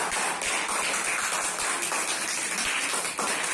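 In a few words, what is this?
applause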